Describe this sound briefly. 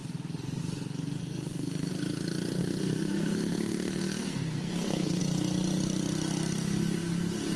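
A motorbike engine passing by.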